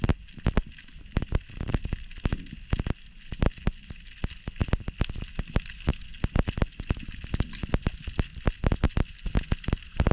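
Underwater sound through a diver's camera: irregular sharp clicks and pops, several a second, over a steady hiss.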